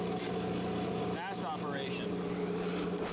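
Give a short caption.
Abrasive Machine Tool Co. Model 3B surface grinder running under power, its motor, driven from a VFD at about 55 Hz, giving a steady hum with constant tones while the table feeds at fast reciprocation speed.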